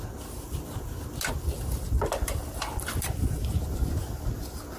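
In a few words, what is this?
zip tie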